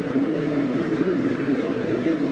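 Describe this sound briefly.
Portable forced-air heater running, a steady, even rush of fan and burner noise.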